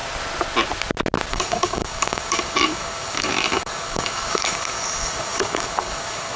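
Camera handling noise: irregular clicks, knocks and rustles, with two sharp clicks about three and a half and five and a half seconds in, over a low room hiss.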